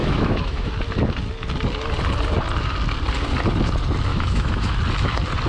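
Wind rushing over the microphone and tyre noise from a Mongoose Teocali mountain e-bike riding a trail, with frequent short knocks and rattles from the bike jolting over bumps.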